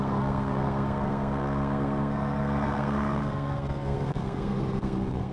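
Underbone motorcycle engine running at a steady cruising speed, an even drone that holds one pitch, over low road and wind noise.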